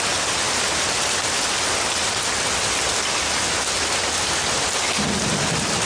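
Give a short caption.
Steady rain falling, an even hiss.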